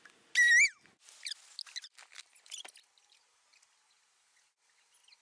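A loud, high-pitched squeak about half a second in, wavering in pitch, followed by a quick string of shorter, fainter squeaks.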